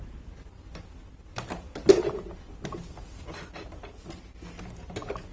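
A few scattered light clicks and knocks of fabric and parts being handled at a domestic sewing machine, with one louder knock about one and a half seconds in; the machine is not running.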